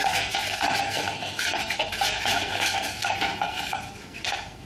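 A hand rummaging through slips in a bowl, a fast run of small rustles and clicks against the bowl that dies away about four seconds in.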